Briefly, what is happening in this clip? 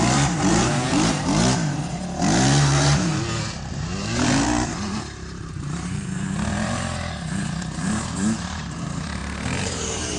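Dirt bike engines revving hard and easing off again and again as the bikes ride the track, the pitch climbing and falling with each burst of throttle.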